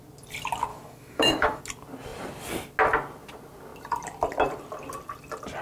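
Bottled beer poured into a glass to mix somaek (beer with soju), with the clink and knock of glass bottles and glasses being handled; two sharp glass knocks stand out, about one and a half seconds in and at three seconds.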